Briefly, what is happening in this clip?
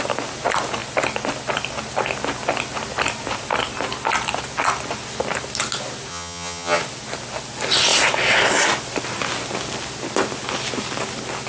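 Mouth chewing a soft, chewy fresh-cream mocha bun: irregular wet clicks and smacks.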